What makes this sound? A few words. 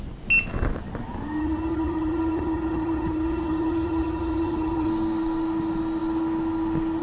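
hot air station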